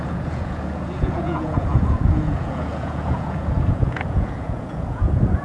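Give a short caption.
Wind rumbling on the camcorder microphone, with faint short calls that rise and fall in pitch now and then over it.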